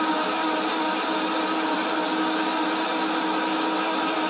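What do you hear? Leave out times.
Countertop blender running steadily, blending a thick berry smoothie: a loud, constant motor whine that holds one pitch throughout.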